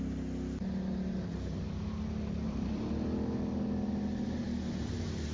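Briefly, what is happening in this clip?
ATV engine running steadily as the quad pushes through flooded trail, with water splashing and spraying off the front.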